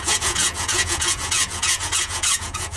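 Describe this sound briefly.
Hacksaw cutting through a stripped screw in a microwave oven's sheet-metal casing: rapid, steady back-and-forth strokes of metal on metal, a pretty awful noise.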